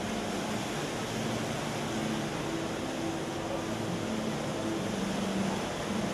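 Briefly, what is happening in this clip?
Rain Oculus water installation: a steady rush of water swirling in its acrylic bowl and pouring through the central opening as a waterfall into the pool below.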